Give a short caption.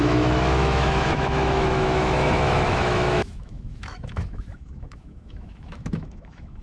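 Bass boat's outboard motor running at speed.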